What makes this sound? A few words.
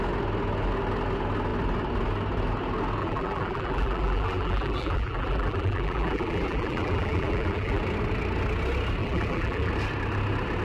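tractor engine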